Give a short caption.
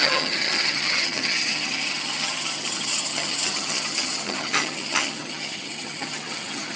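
CSX freight train of loaded chemical tank cars rolling slowly past: a steady rumble of steel wheels on rail, with scattered sharp clicks and knocks.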